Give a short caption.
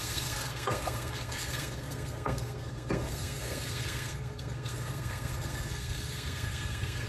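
Pad Thai noodles and egg cooking in a skillet and stirred with a wooden spoon: a faint sizzle over a steady low hum.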